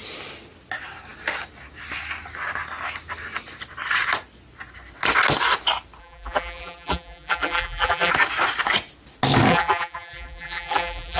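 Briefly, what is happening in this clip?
Small cardboard retail box being handled and opened by hand: irregular rustling and scraping of cardboard as a sticker seal on the flap is peeled, with sharp clicks and taps.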